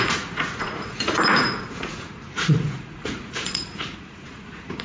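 Steel parts of a Schaublin 12 milling machine clinking and scraping as a hex key is worked and a small steel bracket is pulled off the table end by hand, with louder scrapes at the start and about one and a half seconds in.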